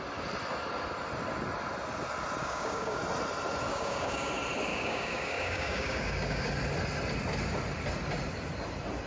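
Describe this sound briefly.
KE65 diesel locomotive hauling a container freight train across an old steel girder railway bridge.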